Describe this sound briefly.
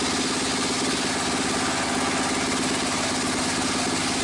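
Bench-mounted circular saw (serkel) and its drive running with a steady mechanical hum while a timber beam is ripped into planks.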